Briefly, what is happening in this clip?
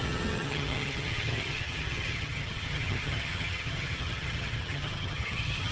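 Sport motorcycle engine running at highway speed under heavy wind rush.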